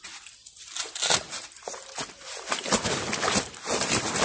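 Irregular rustling, scuffing and slapping from handling a lively fish and its sling or mat, growing busier and louder over the second half.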